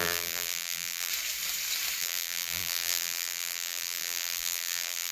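Salmon fillets frying skin-side down in hot oil in a frying pan, a steady high sizzle while they brown. A brief knock just after the start.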